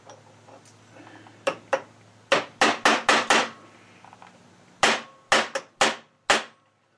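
Small hammer tapping a small steel thread button into its hole in a lathe chuck backplate: two light taps, then a quick run of five sharp strikes, a pause, four more, and a last one near the end. The button is a tight fit and doesn't go fully home under the hammer.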